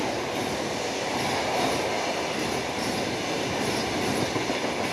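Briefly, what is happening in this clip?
EP2K electric locomotive running through a station at speed with an express passenger train.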